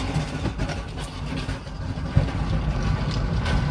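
Steady low mechanical rumble in the background, with one sharp knock a little over two seconds in.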